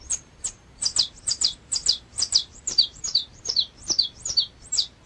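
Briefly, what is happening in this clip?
Saffron finch (canário-da-terra) singing.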